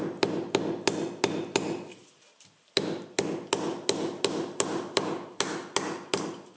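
Repeated mallet blows driving a reinforced silentbloc rubber bushing into a lower engine mount, about three strikes a second. The blows come in two runs, with a short pause a little before the middle.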